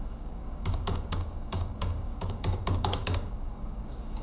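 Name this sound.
computer keyboard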